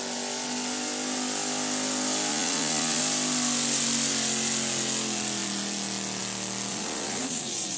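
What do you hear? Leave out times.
Gasoline engine of a street-class 4x4 pickup running hard at high revs under load, pulling a weight-transfer sled. Its pitch sags and climbs again several times.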